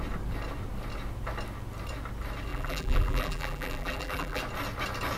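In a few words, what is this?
servo shaker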